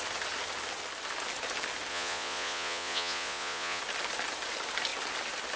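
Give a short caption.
Steady rain falling, with scattered sharper drop impacts standing out now and then.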